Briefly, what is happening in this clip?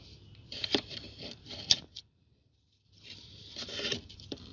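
Hands working a BMW E39 radiator hose connection and its wire retaining clip: scattered clicks and ticks of plastic and metal, with light scraping and rustling.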